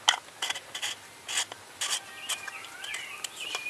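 A small metal canned-heat fuel can being handled, giving a few short rubbing, scraping strokes in the first two seconds. Faint high gliding chirps follow in the second half.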